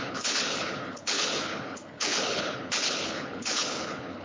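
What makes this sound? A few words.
rifle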